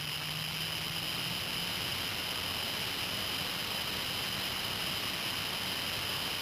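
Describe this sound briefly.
Kawasaki ZR-7S air-cooled inline-four motorcycle engine pulling up through the revs.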